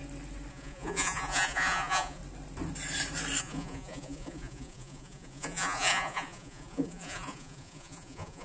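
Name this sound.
stirring pot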